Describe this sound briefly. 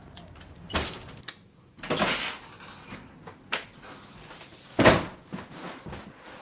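A house's front door being opened and shut.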